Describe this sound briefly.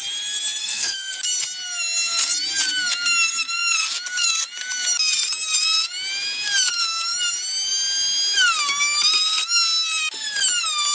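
Handheld trim router running at high speed and cutting a circular groove through wooden strips on a pivoting circle-cutting jig. Its high whine keeps dipping and recovering in pitch as the bit bites into the wood.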